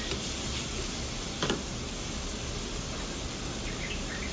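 Diced chicken breast with ginger and garlic sizzling gently in an oiled frying pan, a steady quiet hiss. A wooden spoon knocks once against the pan about one and a half seconds in.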